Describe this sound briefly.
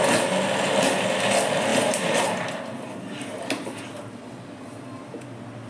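Hand-held electric immersion blender running in a pot of boiled mixed dal, pureeing it.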